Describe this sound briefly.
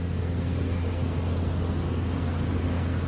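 Cabin noise of a Cessna Grand Caravan single-engine turboprop in cruise: a loud, steady drone of the engine and propeller with a strong low tone.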